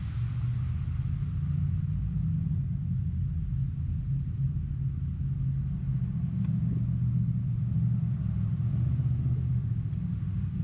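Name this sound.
vehicle engine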